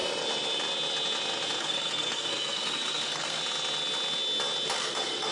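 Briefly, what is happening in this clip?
Many small motorcycle engines running and revving together in a continuous, dense din, with a steady high-pitched tone held over it.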